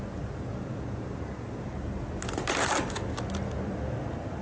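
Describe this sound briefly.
Hands handling papers and a clear plastic blister pack.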